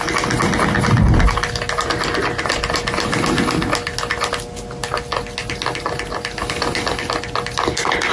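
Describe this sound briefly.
Rapid clicking and scraping of a mixing stick against a small plastic cup as acrylic paint is stirred.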